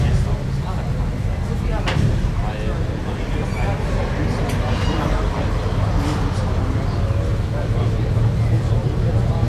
Schönenberg - Motorradtreff, Parkplatz / bikers place, parking
21.05.2009 beliebter rastplatz für motorradfahrer, insb. an wochenenden und feiertagen
popular resting place for bikers, esp. on weekends and holidays